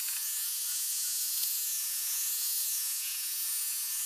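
Handheld electric heat gun running: a steady hiss of its fan and hot air, heating a rubber window seal to soften it.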